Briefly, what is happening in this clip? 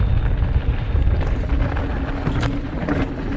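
Mountain bike descending a dirt and rock trail: the tyres crunch over the ground and the bike rattles.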